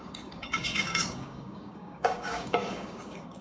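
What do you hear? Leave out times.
A spoon scraping and clinking irregularly against a metal rice-cooker inner pot as rice porridge is scooped up and eaten, with a few louder knocks.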